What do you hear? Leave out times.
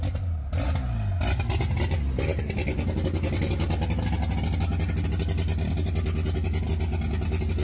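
A modified VW Gol hatchback's engine with a loud exhaust is revved.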